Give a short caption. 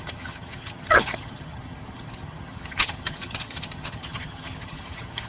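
Four-week-old pointer puppies moving about with scattered clicks and scuffles.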